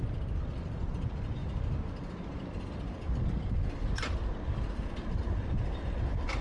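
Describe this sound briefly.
Road traffic passing alongside a bicycle path.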